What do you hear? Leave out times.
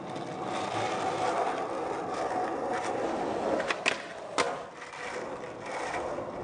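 Skateboard wheels rolling on concrete, with sharp pops, board clacks and landings.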